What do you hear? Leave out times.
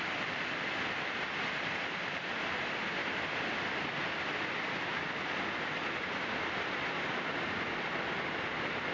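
Steady rushing of Eagle Cliff Falls, a tall waterfall plunging into a gorge pool.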